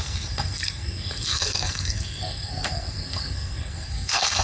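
Muddy water dripping and trickling as a plastic bowl scoops it from a shallow puddle, with one louder splash a little past three and a half seconds in.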